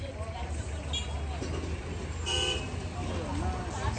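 Street background with a steady low rumble and a short, high vehicle horn toot about two and a half seconds in, with faint voices nearby.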